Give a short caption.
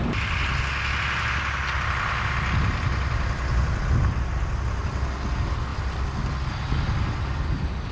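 Dump truck engine idling steadily after being warmed by a block heater and salamander heater.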